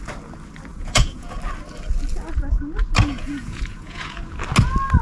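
Pick striking rocky, stony ground in slow repeated blows, three sharp strikes about two seconds apart with smaller knocks of loosened stones between.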